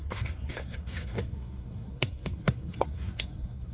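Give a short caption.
Small rocks and crushed stone being pulled and scraped out from under an air-conditioner condenser pad, by hand and with a flat metal tool. Scattered clicks and knocks of stones against each other, with gritty scraping of gravel, over a low steady rumble.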